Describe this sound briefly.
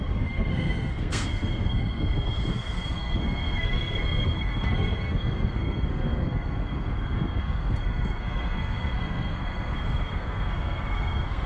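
Semi-truck manoeuvring slowly at close range: a steady low diesel engine rumble with a continuous high squeal from the trailer's wheels, broken by a few short sharp air hisses.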